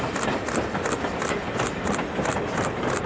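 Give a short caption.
Train passing.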